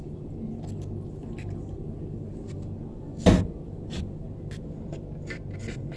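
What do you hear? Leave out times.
Liquid poured from a plastic bottle into a blender jar, faint under a low steady hum.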